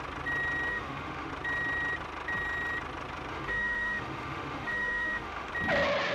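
Vehicle reversing alarm beeping about once a second over a steadily running engine, signalling that the tractor is backing up. It ends with a brief louder surge and cuts off suddenly.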